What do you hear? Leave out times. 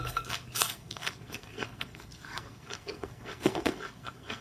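Close-miked eating of pho.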